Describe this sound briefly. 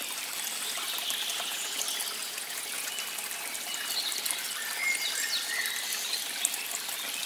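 Water trickling steadily, with short high chirps scattered through it.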